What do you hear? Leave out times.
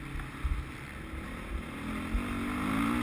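Motocross dirt bike engine being ridden hard.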